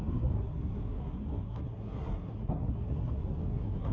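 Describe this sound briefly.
Wind buffeting the microphone of a camera on a moving bicycle, a steady low rumble, with a few short knocks and rattles from the bike over the road surface.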